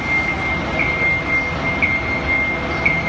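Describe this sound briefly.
Genie GS-1930 electric scissor lift driving.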